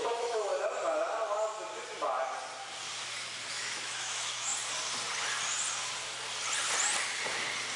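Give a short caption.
Radio-controlled 4WD buggies running on an indoor dirt track: a dense high motor and tyre noise, with a voice speaking in several stretches over a steady low hum.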